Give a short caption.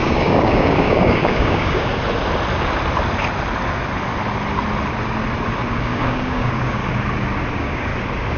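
Outdoor water fountain: a steady rush of splashing, falling water.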